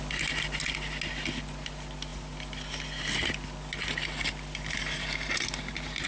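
Small 1:64 diecast model car being handled and turned by fingers on a tabletop: scattered faint clicks, taps and short scrapes of fingertips and the little wheels on the surface. The clicks come most thickly in the last two seconds.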